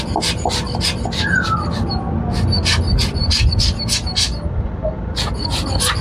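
Hand-squeezed rubber air blower bulb puffing air in quick short hisses, about five a second, blowing dust off a laptop motherboard and its cooling fan. The puffs come in three runs, with pauses about two seconds in and about four and a half seconds in.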